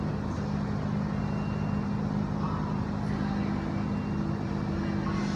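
A steady low mechanical hum, with several held tones that do not change.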